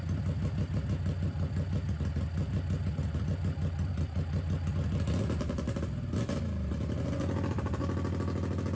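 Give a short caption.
Racing lawn mower's small engine running loud through an open exhaust pipe at a steady pace.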